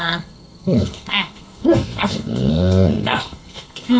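A dog vocalizing in a run of short, pitch-bending whines and grumbles, with a longer, lower growl-like grumble about halfway through. This is the talkative chatter of a dog that is very vocal by nature, not a warning growl.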